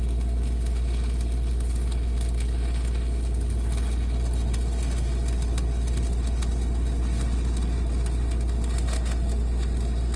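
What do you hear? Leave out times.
Stick welding with 3/32-inch 7018 rod.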